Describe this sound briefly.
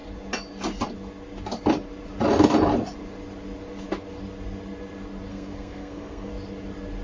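A metal floating-shelf bracket and a spirit level being handled against a concrete wall: a few light knocks and clinks.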